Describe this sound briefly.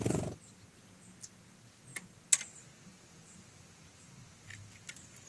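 Great tit at a feeding table: sparse sharp clicks and ticks of its beak and feet on the seed tray and dish, over near silence.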